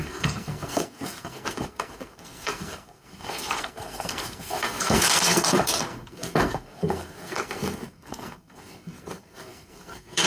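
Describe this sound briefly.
Plastic and metal parts of a boombox being pried, snapped and handled during stripping: a string of sharp clicks, snaps and clatters, with two longer stretches of crackling and rattling.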